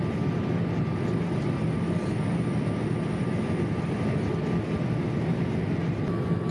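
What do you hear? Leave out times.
Steady in-flight cabin noise of a Boeing 787 Dreamliner: the constant low roar of its Rolls-Royce Trent 1000 engines and the airflow past the fuselage, with a few faint steady hums.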